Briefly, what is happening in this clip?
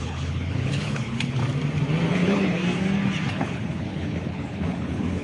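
Offroad race car's engine revving up and down as it is driven along a dirt course.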